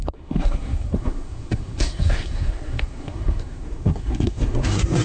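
Irregular thumps, knocks and scuffs of footsteps and clothing against a body-worn camera as the wearer gets up and moves over shoreline rocks, with a low rumble underneath.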